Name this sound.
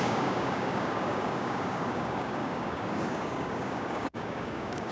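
traffic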